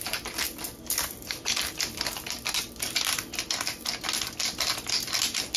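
Pepper grinder being twisted to crack black pepper: a quick, irregular run of crisp clicks, several a second.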